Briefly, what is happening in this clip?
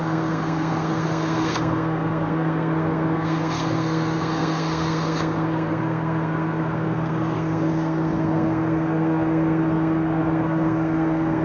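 A machine running steadily with a constant low hum.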